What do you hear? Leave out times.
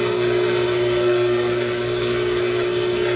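Brastemp top-loading washing machine's drain pump running with a steady hum as the machine pumps out its water.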